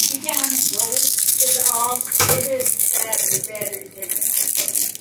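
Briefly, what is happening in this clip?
Plastic card sleeve and rigid toploader crinkling and clicking as a trading card is slid in and handled. A faint voice talks in the background.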